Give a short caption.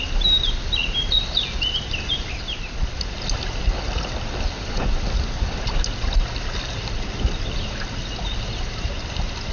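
Shallow river running over a stony riffle: a steady rush and trickle of water.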